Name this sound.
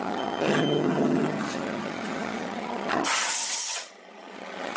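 milling machine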